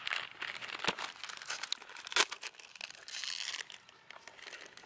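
An ice cream bar's wrapper being torn open and peeled off by hand: irregular crinkling and crackling, with one sharper rip about two and a half seconds in.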